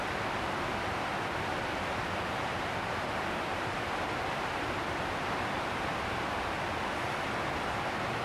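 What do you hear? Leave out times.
Steady rushing air noise with a faint hum, typical of the blower fans that keep an air-supported sports dome inflated, running unchanged throughout.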